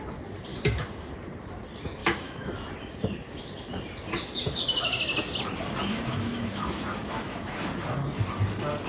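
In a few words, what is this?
glass jars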